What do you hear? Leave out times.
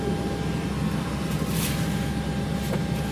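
Steady droning hum inside the cabin of a parked Boeing 787-8, the sound of the airliner's air-conditioning and ventilation running.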